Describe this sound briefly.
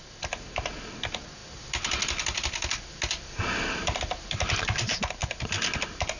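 Typing on a computer keyboard.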